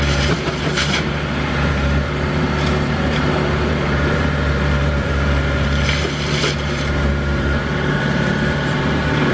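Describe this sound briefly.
Doosan DX55 mini excavator's diesel engine running steadily as it digs.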